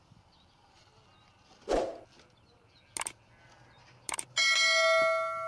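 A heavy thud, then two sharp knocks, then a metal object struck once and ringing with a bell-like tone that fades over about a second and a half.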